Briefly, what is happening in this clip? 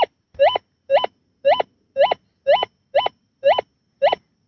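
Minelab Gold Monster metal detector giving its target signal.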